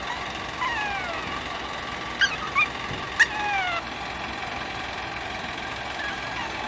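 Gulls calling: a few short, harsh cries that fall in pitch, mostly in the first half, over a steady low rumble.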